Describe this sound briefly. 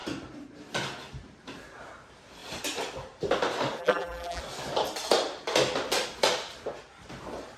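Plastic mini hockey sticks clacking against each other and knocking on a laminate floor, with knees and bodies scuffing and sliding along the floor as two players scramble for the ball.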